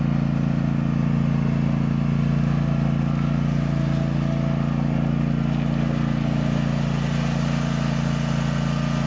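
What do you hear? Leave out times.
World Lawn 60-inch zero-turn riding mower's engine running at a steady speed as the mower is driven.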